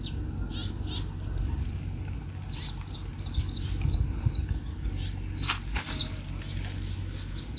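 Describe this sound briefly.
Small birds chirping, short high chirps repeated in quick runs, over a low steady rumble.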